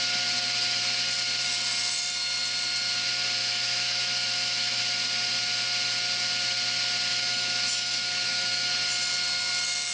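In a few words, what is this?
table saw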